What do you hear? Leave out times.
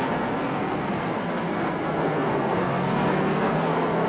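Engine and road noise of a minivan driving steadily along a road.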